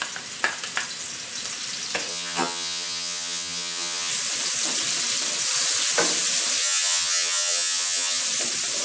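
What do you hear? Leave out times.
Minced garlic sizzling in hot oil in a non-stick wok, stirred with a wooden spatula that knocks and scrapes against the pan now and then.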